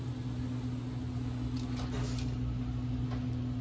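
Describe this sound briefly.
Steady low machine hum, with scattered sharp clicks and knocks over it.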